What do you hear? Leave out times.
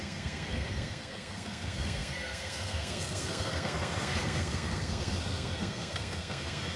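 Freight train rolling past: a steady, loud rumble of railcar wheels on the rails.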